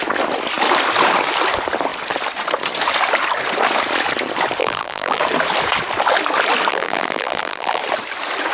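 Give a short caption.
Kayak paddling close along a rock face: water splashing and lapping against the stone and hull, swelling with each paddle stroke.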